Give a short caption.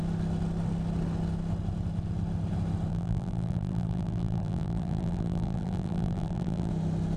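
2006 Ducati Monster 620's air-cooled L-twin engine running at a steady cruising speed, holding an even pitch throughout, with wind and road noise underneath.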